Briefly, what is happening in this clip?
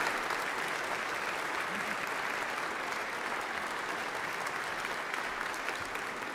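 Audience applauding.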